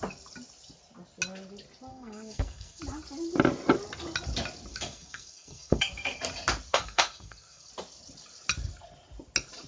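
A spoon stirring slime mixture in a glass bowl, with irregular sharp clinks and knocks against the glass. A short laugh comes about one and a half seconds in.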